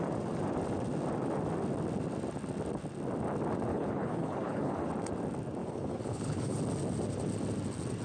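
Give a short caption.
Riding on a motorcycle.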